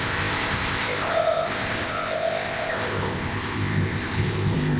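Floodwater rushing fast along a street, a loud steady wash of water with rain. About a second in, a long steady high tone sounds for nearly two seconds, and a low hum comes in near the end.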